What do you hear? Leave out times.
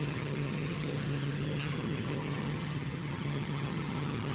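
Steady passing traffic of motor scooters and cars, their engines and tyres going by close, with scooter engines rising and falling in pitch as they pass.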